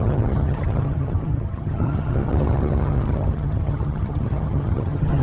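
Wind buffeting the microphone over the wash of waves on rocks; the wind rumble grows louder about five seconds in.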